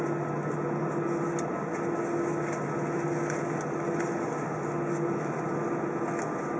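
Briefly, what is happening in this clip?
Airbus A320's jet engines at idle while taxiing, heard inside the cabin.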